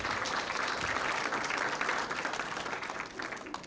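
Audience applauding: dense clapping that thins out and fades over the last second or so.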